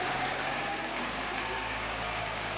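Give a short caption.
New Holland tractor's six-cylinder diesel engine running steadily as it pulls a silage wagon, the pitch wavering slightly.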